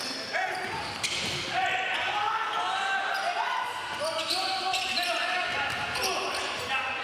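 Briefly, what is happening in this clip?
A basketball being dribbled on a hardwood gym floor during live play, with players' voices calling out. The sound echoes in a large hall.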